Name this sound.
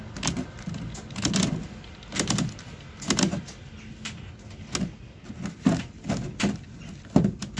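drill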